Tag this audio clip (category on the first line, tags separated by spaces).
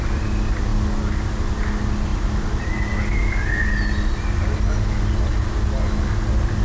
Soundscapes > Nature
meadow raspberry-pi field-recording